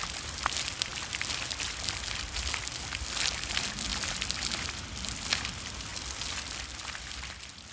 Vyskov, Czech Republic - Black water spraying from a leak in the rusty pipes
Rusty pipes carry dirty water to the settling pools pass here now covered with course grass. The pipe has sprung a leak.